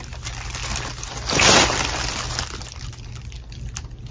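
Foam takeout box being handled: a short rustle about one and a half seconds in, with soft clicks at the start and near the end.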